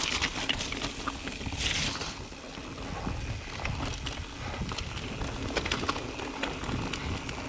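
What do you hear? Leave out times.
Mountain bike being ridden over rough, rocky trail.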